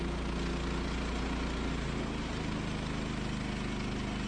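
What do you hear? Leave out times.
Kohler engine of a Woodland Mills HM130MAX bandsaw mill running steadily while the band blade cuts through a log, its engine note shifting a couple of times.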